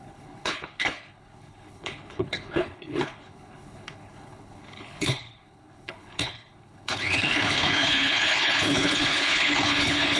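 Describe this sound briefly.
A few scattered clinks and knocks.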